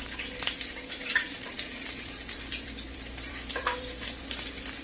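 Diced red onion sizzling as the pieces drop into hot oil in a cast iron skillet: a steady hiss with scattered crackles and pops.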